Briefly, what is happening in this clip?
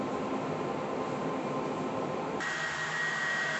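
Hand-held hair dryer running steadily: a continuous blowing noise with a motor hum.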